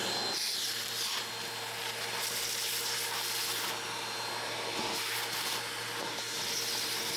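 Eureka Airspeed bagless upright vacuum running steadily, sucking through its hose and crevice nozzle as the nozzle is drawn along the carpet edge at the baseboard.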